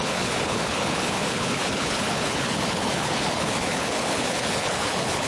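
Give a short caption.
Sea surf breaking and washing up a sandy beach: a steady rush of water that swells louder several times as waves break.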